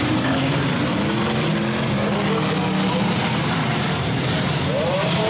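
A pack of demolition derby cars driving around a short oval track, many engines running at once, their pitches rising and falling as the cars speed up and slow down.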